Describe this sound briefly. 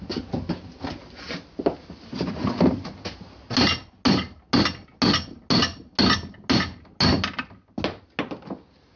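Soft-faced hammer tapping the old rear output bearing down off a Land Rover LT230 transfer box shaft held in a vise.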